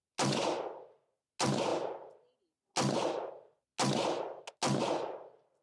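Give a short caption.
AR-15 rifle with a 16-inch barrel firing .223 Remington 55-grain steel-case rounds.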